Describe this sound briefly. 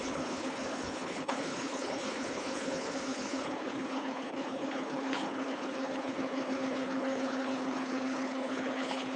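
Daewoo Puma 240 CNC lathe running with a steady hum while its Z axis is jogged.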